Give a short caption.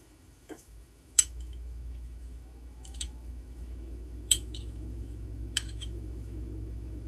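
Scattered light clicks and scrapes of a glass jar being unscrewed and a metal measuring spoon scooping mustard out against the glass.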